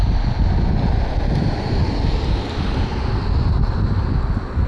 Sound effects > Vehicles
tampere car2
automobile, vechicle, car